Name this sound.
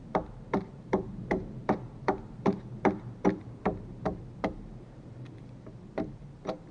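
wood striking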